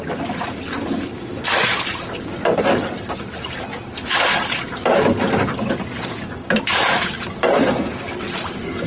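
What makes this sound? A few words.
bailing water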